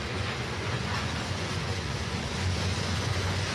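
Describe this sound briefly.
Freight cars of an empty rock train rolling past steadily, a continuous rumble of steel wheels on the rails.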